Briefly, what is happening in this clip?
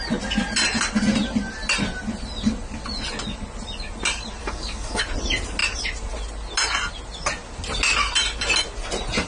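Metal spoon and fork clinking and scraping on ceramic plates during a meal, in short irregular clicks.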